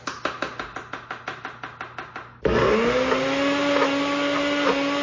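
A salt grinder twisted in quick ratcheting clicks, about six a second. About two and a half seconds in, a NutriBullet personal blender's motor starts and runs with a steady whine. There is too little in the cup for it to blend properly.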